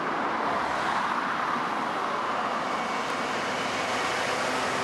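Class 66 diesel-electric locomotive hauling a coal train as it approaches and runs past close by: the drone of its two-stroke V12 engine over the rumble of wheels on the rails, steady and growing slightly louder.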